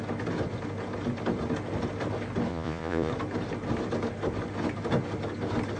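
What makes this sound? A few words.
washing machine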